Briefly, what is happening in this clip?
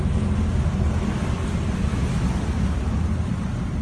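Motorboat running steadily under way: a low engine rumble with water rushing and splashing along the hull, and wind on the microphone.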